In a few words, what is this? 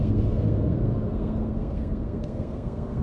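engine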